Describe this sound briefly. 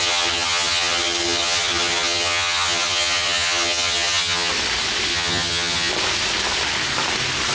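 Food sizzling in a hot pan, a steady crackling hiss with scattered light clicks of utensils.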